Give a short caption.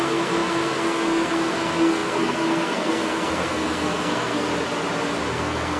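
Zamboni ice resurfacer running steadily: an even engine hum over a wash of noise.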